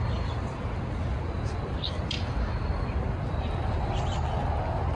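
Garden ambience: a steady low rumble with a few short, high bird chirps, a pair a little after two seconds in and more around four seconds.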